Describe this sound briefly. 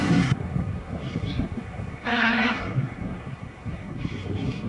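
Alerce motor railcar running past.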